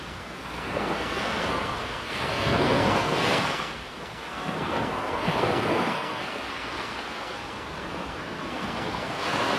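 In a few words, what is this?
ocean waves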